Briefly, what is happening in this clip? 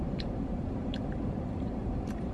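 Steady low rumble of a stationary car's engine idling, heard from inside the cabin, with a few faint small clicks now and then.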